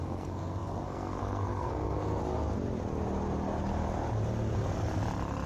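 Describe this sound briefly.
An engine passing by.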